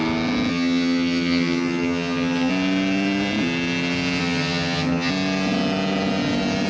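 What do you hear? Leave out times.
Small two-stroke motorcycle engine running at high revs under way. The pitch climbs as it accelerates and drops sharply at each gear change.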